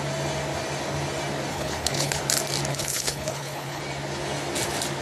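Steady low hum of a running fan, with brief crinkling of packaging being handled twice, about one and a half to two and a half seconds in and again near the end.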